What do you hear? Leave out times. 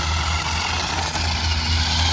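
A vehicle drawing near.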